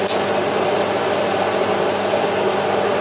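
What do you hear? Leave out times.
Steady low mechanical hum.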